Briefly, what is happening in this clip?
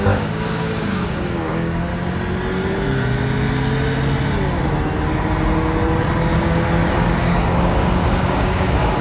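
A Volkswagen car's engine at full throttle from a standing start, heard from inside the cabin.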